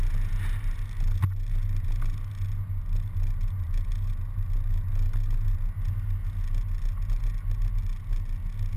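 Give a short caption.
City bus driving, heard from a camera mounted on the outside front of the bus.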